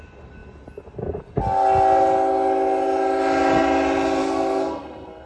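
Union Pacific freight locomotive's air horn sounding one long blast, a chord of several steady notes that starts abruptly about a second in, holds for about three seconds, then dies away. The low rumble of the approaching train lies underneath.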